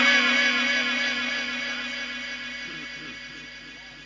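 The echo tail of a Quran reciter's last sung note through a public-address system with an echo effect, fading away over about three seconds.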